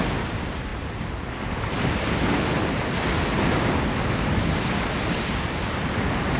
貓公石沙灘, Lieyu Township - At the beach
At the beach, Sound of the waves
Zoom H2n MS +XY